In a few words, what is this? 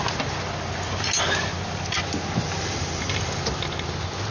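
engine hum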